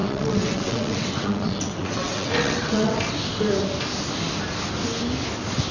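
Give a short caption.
Pencils scratching on paper as several people write in notebooks, with faint voices now and then.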